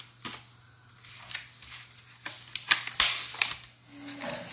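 Clear plastic strawberry clamshell being handled and shifted on a tile floor: scattered sharp clicks and crackles of the thin plastic, several spread through the few seconds.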